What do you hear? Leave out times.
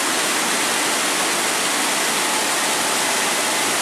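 A WashTec Combiwash rollover car wash gantry running with a steady machine hum.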